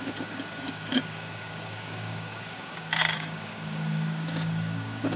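Hands working on a show laser's metal housing: a brief scrape a little over halfway through and a few light clicks near the end, over a faint steady hum.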